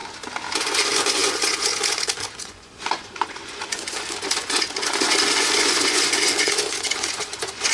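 Salt being poured over the ice cubes in an ice cream maker's bucket: a dense rattle of small grains landing on ice. It pauses briefly about two and a half seconds in, with a couple of single clicks, then runs on.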